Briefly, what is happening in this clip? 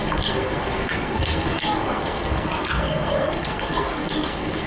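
Eating with bare hands from steel plates: wet squishing as fingers mix rice with fish curry, chewing and lip smacking, and scattered light clicks against the plates.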